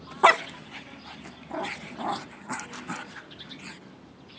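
Petit Brabançon dog making sounds in excited play: one sharp bark about half a second in, then several softer short sounds.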